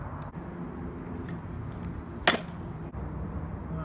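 Pro scooter rolling on asphalt with a steady low rumble, then one sharp clack about two and a half seconds in as the scooter comes down hard during a flatland trick.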